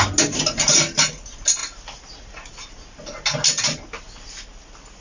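Metal clinks and knocks as the lifting frame and winch fittings on top of a washing machine are handled: a quick cluster in the first second and a half, then a few more scattered ones. A motor hum, the winch's, stops right at the start.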